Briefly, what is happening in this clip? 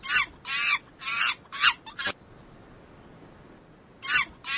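Monkeys calling.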